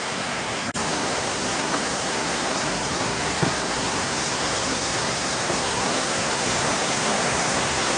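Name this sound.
flowing water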